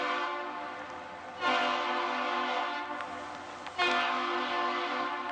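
Ship's horn of the Great Lakes freighter John G Munson sounding long blasts: one fades out, then a fresh blast starts sharply just under one and a half seconds in and another about three and a half seconds in, each slowly dying away.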